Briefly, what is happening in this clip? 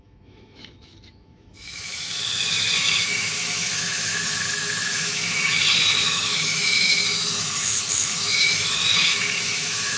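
Belt grinder running: a loud rushing hiss with whines that shift in pitch.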